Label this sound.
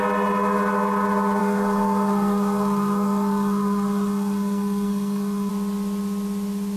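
piano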